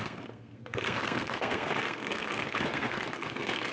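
Plastic bag of frozen broccoli florets crinkling and crackling as it is squeezed and handled, with many small clicks; it starts about a second in after a short quiet moment.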